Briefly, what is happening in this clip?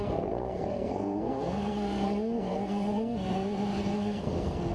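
Yamaha YZ125's 125 cc two-stroke single-cylinder engine racing under hard throttle, the revs climbing and dropping with the throttle and gear changes, with sharp climbs in pitch several times.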